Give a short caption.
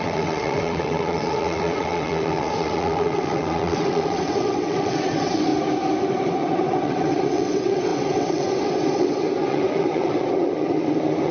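Kawasaki–CRRC Sifang CT251 metro train running on the line, heard from inside the car.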